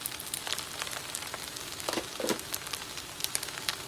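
Egg fried rice sizzling in a wok over a high flame, a steady hiss with many small crackling pops. A brief pitched sound about two seconds in.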